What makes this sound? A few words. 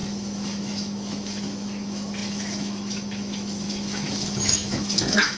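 puppy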